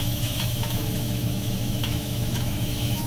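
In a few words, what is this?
griddle cooking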